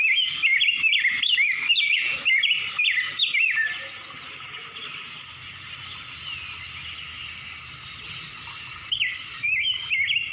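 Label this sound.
bird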